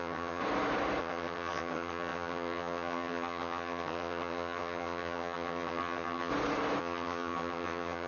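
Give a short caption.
Car cabin noise while driving at steady speed: engine hum and tyre and road noise, heard from inside the vehicle.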